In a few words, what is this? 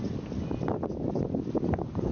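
wind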